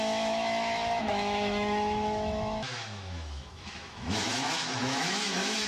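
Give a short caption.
Rally car engines revving hard at full throttle, pitch climbing and dropping through gear changes as the cars come by one after another.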